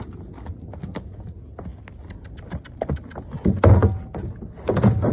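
A horse's front hoof strikes a plastic barrel about three and a half seconds in, a single loud thump, after a run of light hoof steps and knocks. More knocking and scraping of hoof on barrel follows near the end.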